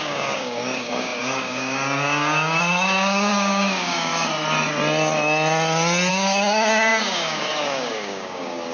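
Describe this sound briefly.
Small two-stroke gas engine of a quarter-scale radio-controlled oval race car running laps.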